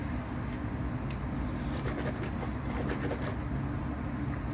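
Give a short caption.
Steady low hum of room background noise, with a few faint clicks as a water bottle is handled.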